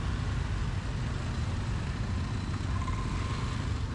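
Steady street-traffic noise, a continuous low rumble of vehicles going by, with no single event standing out.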